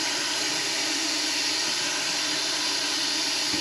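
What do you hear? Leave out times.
Running water rushing steadily with a hiss.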